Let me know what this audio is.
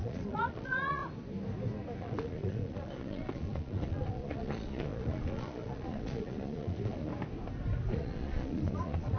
Recording of a village main square where people are having a drink outside. This has been done at St Gildas de Rhuys in Bretagne